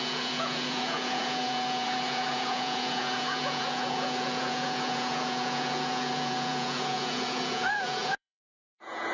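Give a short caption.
Corded electric leaf blower running steadily with a whining motor.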